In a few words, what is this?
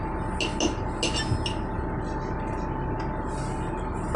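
kitchen utensils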